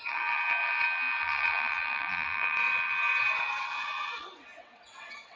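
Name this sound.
scoreboard horn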